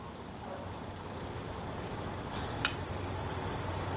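A small bird chirping repeatedly, short high chips about every half second. A single sharp click sounds near three seconds in.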